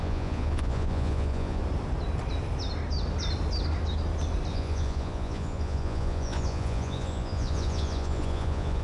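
A songbird sings two phrases of quick, repeated high notes, each note sliding downward, over a steady low rumble.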